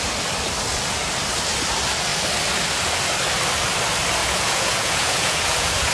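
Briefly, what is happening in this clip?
Steady rush of a mountain stream flowing over rocks.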